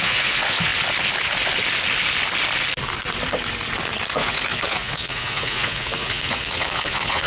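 Small plastic sauce sachets crinkling as they are handled, torn and squeezed out, a rapid scatter of crackles from about two and a half seconds in; before that only a steady hiss.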